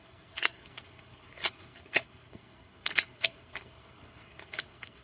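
Prairie dog calling: about ten short, sharp, duck-like barks in an irregular series, a few of them in quick pairs.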